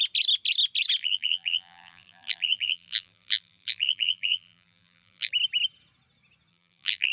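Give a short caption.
Sooty-headed bulbul (kutilang) calling noisily.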